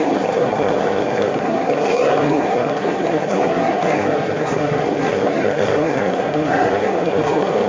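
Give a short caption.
Aquarium pump humming steadily, a constant motor drone, with a few faint clicks.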